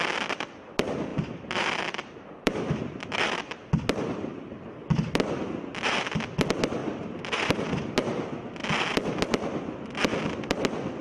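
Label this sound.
firework cake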